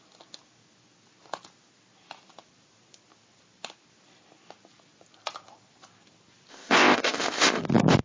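Zelfs toy blind bag, a shiny foil wrapper, crinkling and crackling as it is handled and torn open. Loud irregular bursts start about six and a half seconds in, after a few faint clicks.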